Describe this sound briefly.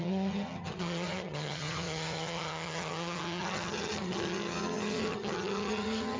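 Naturally aspirated 13B two-rotor rotary engine in a Suzuki Carry kei truck, revving hard while the truck is driven sideways around the track.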